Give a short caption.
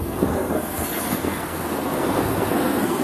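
Wind rushing over the camera microphone and a snowboard sliding and scraping over snow during a run.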